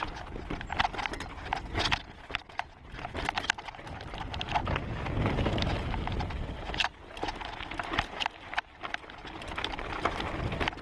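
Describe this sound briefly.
Mountain bike descending a rocky, gravelly trail: tyres, frame and components rattle and clatter over stones in a dense, irregular stream of knocks.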